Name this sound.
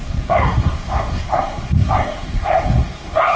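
animal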